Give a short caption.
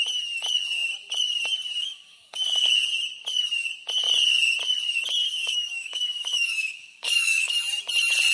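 Dutch Dragon Omega fireworks battery firing whistling shots one after another.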